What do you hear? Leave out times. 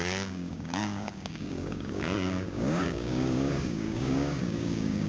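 Off-road race motorcycle's engine heard from on board, its pitch rising and falling as the rider works the throttle.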